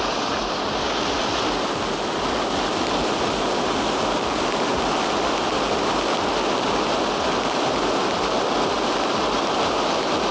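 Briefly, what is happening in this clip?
Two rainbow pinwheel firework fountains spraying sparks with a steady rushing hiss.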